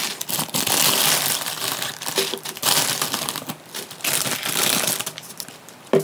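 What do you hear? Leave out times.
Plastic bag of fresh spinach crinkling and rustling in irregular bursts as it is handled and the leaves are shaken out into a plastic colander.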